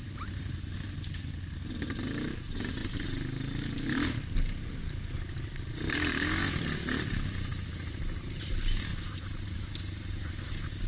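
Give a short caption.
Off-road trail motorcycle engine running and revving up and down while riding a rough trail, with knocks and clattering from the bike and stones under the tyres.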